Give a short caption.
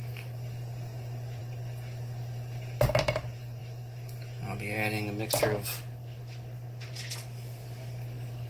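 Rocks of iron-stained quartz and chert clicking against each other as they are picked through by hand.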